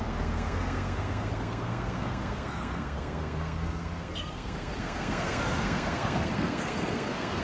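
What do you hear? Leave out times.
First, an ambulance passing close, with a low rumble and a rush of road noise.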